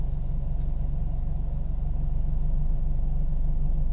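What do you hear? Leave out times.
Car engine idling with a low, even rumble.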